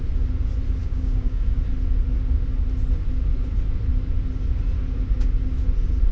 Soundscapes > Other
250710 11h11 TLS Carcasonne
Subject : Traveling from TLS to Carcassonne. Didn't record the entire travel as I was interviewed mid way (why do people fraud? Why should people pay the train?) Date YMD : 2025 July 10. Location : In train Occitanie France. Soundman OKM 1 Weather : Processing : Trimmed in Audacity.